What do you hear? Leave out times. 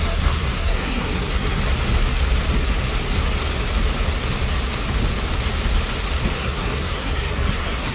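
Heavy rain on a car driving along a wet road, heard from inside the cabin: a steady hiss over a low rumble.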